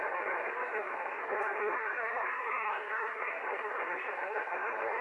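Yaesu FT-840 transceiver's speaker hissing with 11-metre upper-sideband band noise while the dial is tuned down the band; mistuned sideband voices and whistles slide up and down in pitch as stations are passed, with a big swooping sweep near the end.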